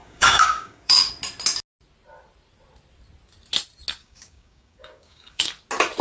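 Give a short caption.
Metal clanks and clinks.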